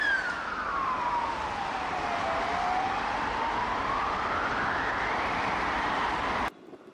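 Siren of a fire service Toyota Hilux pickup responding on blue lights, in wail mode: one slow sweep down in pitch and back up, over steady traffic noise. It cuts off abruptly near the end, leaving quieter street sound.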